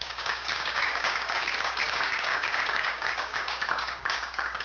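Audience applauding with many hands clapping, starting quickly and thinning out near the end.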